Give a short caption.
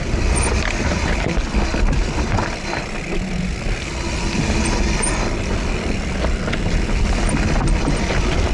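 Kona Process 153 mountain bike being ridden over rooty, rocky dirt singletrack: a steady rumble of tyres on the trail with frequent clicks and knocks as the bike rattles over roots and rocks.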